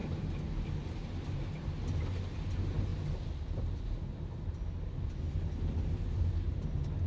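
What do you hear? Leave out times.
Car driving on a wet road, heard from inside the cabin.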